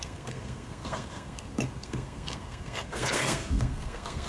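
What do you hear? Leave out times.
Craft knife cutting through a paper stencil on a cutting mat: faint scratchy strokes of the blade.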